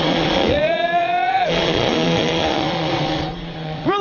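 Small outboard motor running on an inflatable dinghy, churning the water, with a loud rising tone about a second in that holds for about a second.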